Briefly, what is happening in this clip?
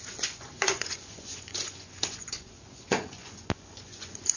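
Scattered light knocks, clicks and rustles of handling at a desk.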